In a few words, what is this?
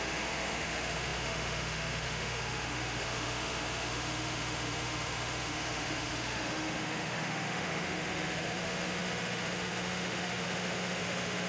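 diesel generator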